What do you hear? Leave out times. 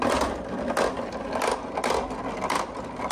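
Plastic balls rolling down the spiral ramps of a plastic ball-drop tower toy, clattering and clicking against the track and dropping into the base, in busy runs with two short lulls.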